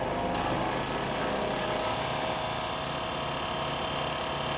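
Wood chipper's small petrol engine running steadily under load while branches are fed through and chipped.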